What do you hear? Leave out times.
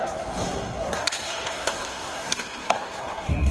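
Ice hockey play: skate blades scraping and carving the ice, with sharp clacks of sticks and puck scattered through, and a few players' calls.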